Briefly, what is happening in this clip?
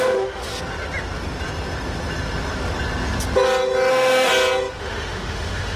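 Norfolk Southern freight train's diesel locomotives passing with a steady engine rumble.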